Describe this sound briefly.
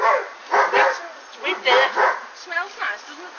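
A dog barking several times in short barks, mixed with people's voices.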